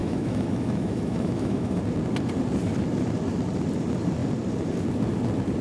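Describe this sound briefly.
Steady low rumble of an Airbus A320's engines and airframe heard from inside the passenger cabin as the jet rolls along the ground.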